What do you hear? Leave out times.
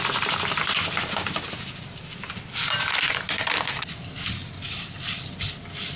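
Crinkling and rustling of a food packet being handled.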